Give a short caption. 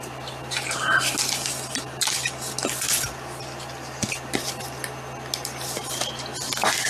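Trading cards and their plastic packaging being handled: scattered sharp clicks and snaps with short rustles.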